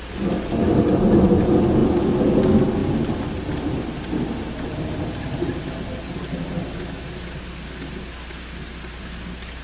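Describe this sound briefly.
Thunder rumbling over steady rain.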